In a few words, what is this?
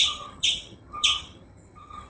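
bird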